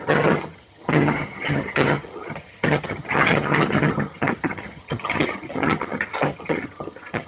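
Irregular scuffing, scraping and knocking, with short pauses between bursts: a person moving over rock and grit in a cave while handling the camera.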